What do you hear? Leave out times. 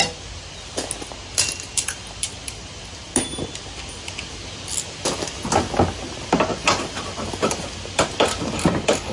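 Hand ratchet clicking in irregular runs as it backs out a 10 mm bolt on a headlight mounting bracket, with a denser, louder run of clicks a little past the two-thirds mark.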